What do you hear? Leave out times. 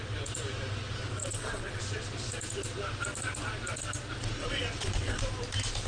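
Typing on a computer keyboard.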